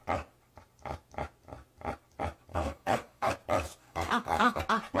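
Boxer dog "talking": a run of short vocal sounds, about two to three a second, growing louder and more tuneful near the end, the dog's answer to its owner's "I love you".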